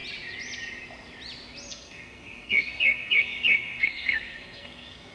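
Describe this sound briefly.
Woodland songbirds singing.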